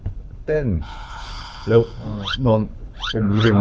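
Young men talking, with a drawn-out wavering voice about a second in and quick rising vocal sounds near the end.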